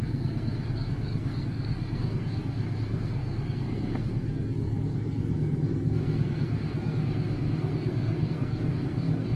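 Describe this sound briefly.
Diesel-electric locomotive hauling a long passenger train up a steep grade, its engine working hard with a steady deep drone that grows louder as the train comes closer.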